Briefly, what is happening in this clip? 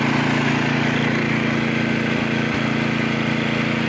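Tecumseh Snowking single-cylinder snowblower engine running steadily at raised throttle.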